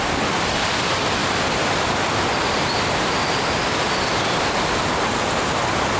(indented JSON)
{
  "title": "Scarborough, UK - Autumn, St Mary's Church, Scarborough, UK",
  "date": "2012-10-13 06:20:00",
  "description": "Binaural field recording of St Mary's Church. A windy day.",
  "latitude": "54.29",
  "longitude": "-0.39",
  "altitude": "56",
  "timezone": "Europe/London"
}